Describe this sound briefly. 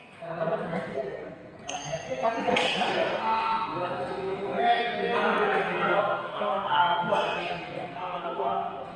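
People talking and calling out in the background, with sharp racket strikes on a shuttlecock at intervals during doubles badminton rallies.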